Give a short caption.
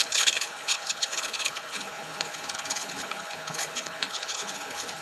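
Hand carving gouge, a #3 sweep, paring wood: a steady stream of crisp slicing and crackling cuts as it smooths off sharp corners.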